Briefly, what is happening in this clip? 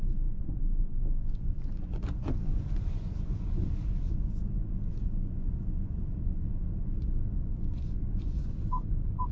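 Steady low rumble of a BMW's engine and tyres heard from inside the cabin while parking at low speed.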